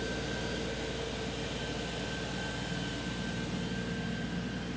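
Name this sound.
tractor engine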